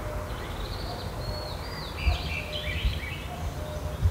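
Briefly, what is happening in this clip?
Small songbirds chirping and calling in short bouts of quick, falling notes, over a steady low wind rumble on the microphone. There are a few dull thumps.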